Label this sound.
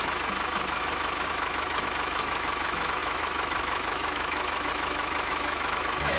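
tractor engine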